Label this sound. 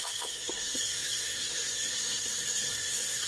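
insects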